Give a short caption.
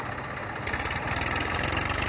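Tafe 45DI tractor's diesel engine running steadily.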